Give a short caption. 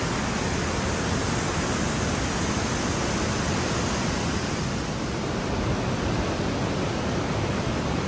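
Waterfall and mountain torrent rushing through a narrow rock gorge: a loud, steady rush of water.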